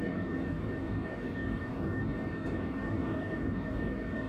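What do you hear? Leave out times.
Jet airliner in flight heard from inside the passenger cabin: a steady, loud mix of engine noise and rushing air, with a constant high whine above it.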